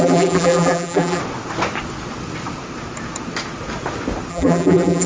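A short high squeal falling in pitch, then a candlepin ball thuds onto the lane about one and a half seconds in and rolls toward the pins with a low rumble, with a louder knock near the end.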